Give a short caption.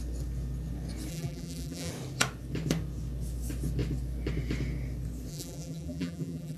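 Cardboard jigsaw puzzle pieces being handled, slid on the table and pressed into place: scattered light taps and scrapes with a few sharper clicks.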